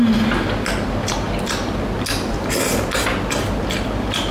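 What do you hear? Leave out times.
Close-miked mouth sounds of eating oysters in sauce: slurping them from the shell and chewing.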